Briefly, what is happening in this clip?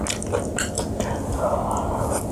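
Close-miked chewing of a mouthful of spicy kimchi fried rice with Spam: many short wet mouth clicks and smacks, and softer chewing between them.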